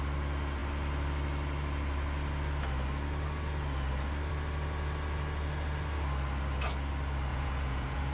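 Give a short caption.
Tractor engine running steadily as its front-end loader sets round hay bales onto a flatbed trailer.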